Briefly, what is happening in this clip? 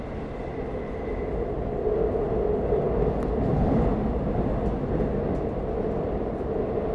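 Inside a Seoul Metro Shinbundang Line subway car running between stations.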